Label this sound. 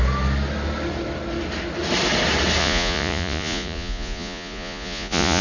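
truck engine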